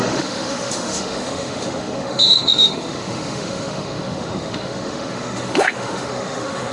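Steady hum of vehicle engines idling at the roadside. There is a short high beeping about two seconds in and a quick rising whistle about five and a half seconds in.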